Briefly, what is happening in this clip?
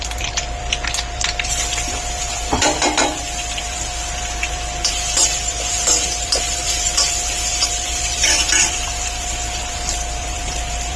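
Steel spoon knocking and scraping against an iron kadai while stirring raw mango pieces and whole spices in hot oil.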